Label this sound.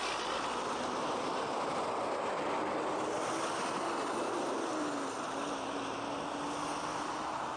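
jet engine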